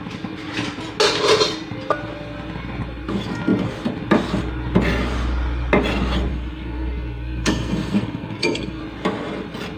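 Metal ladle knocking and scraping against the sides and bottom of an aluminium pot, stirring palm sugar discs in water, with irregular sharp clinks over a rubbing scrape. A low steady hum runs underneath.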